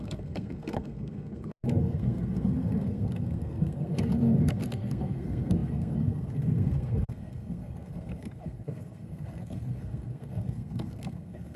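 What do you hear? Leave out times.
Reindeer-drawn sled moving over a packed snow track: a steady crunching, scraping noise from the runners with a low rumble of wind on the microphone.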